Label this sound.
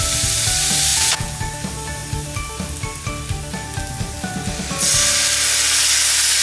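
frying food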